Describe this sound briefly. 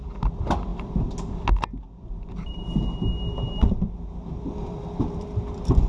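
Clicks and knocks of gear and doors as the crew climbs into a fire truck's cab.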